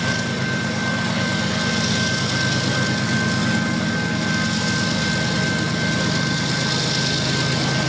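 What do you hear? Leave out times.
Canadian Pacific ES44AC diesel locomotives working hard under load, hauling a heavy freight up a grade, their engines running steadily.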